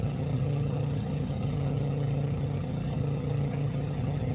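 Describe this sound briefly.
Heavy construction machine's engine running steadily.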